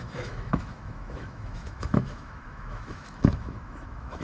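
Hands and sneakers landing on an asphalt driveway during a burpee: four short thuds about a second apart, the loudest a little under three and a half seconds in.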